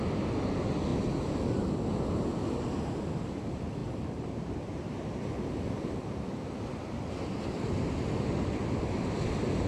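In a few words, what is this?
surf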